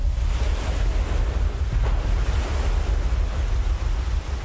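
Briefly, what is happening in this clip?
Large barreling ocean wave breaking.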